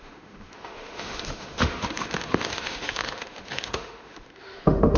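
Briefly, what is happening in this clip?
Handling noise from a courier's insulated delivery backpack being opened and rummaged through: fabric rustling with irregular clicks and knocks.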